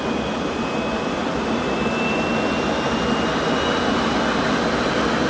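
Jet fighter's engine running in flight: a steady roar with a thin whine slowly rising in pitch.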